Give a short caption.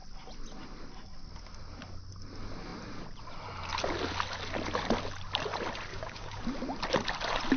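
Stream water running.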